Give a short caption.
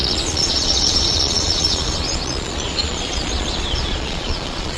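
A chorus of small birds chirping and singing continuously, with quick repeated high chirps over a steady low rumble.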